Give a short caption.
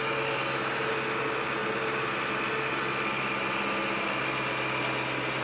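Tractor engine running steadily, heard from inside the cab.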